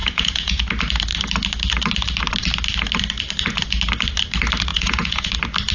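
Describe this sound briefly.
Steady fast typing on a Geonworks Frog mechanical keyboard with lubed SP Star Nana linear switches in an aluminium plate and GMK keycaps.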